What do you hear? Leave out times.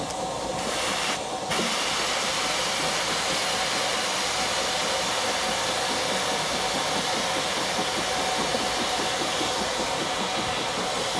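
Steam locomotive hauling a train of carriages away.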